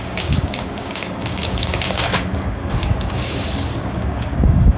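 Thin plastic protective film being peeled off a Mac Mini, crackling and crinkling in quick sharp clicks, then a hiss as the sheet slides free. A low thump near the end.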